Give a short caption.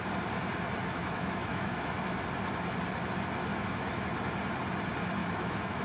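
Marine diesel engines running in a ship's engine room: a loud, steady drone with a strong low hum that does not change.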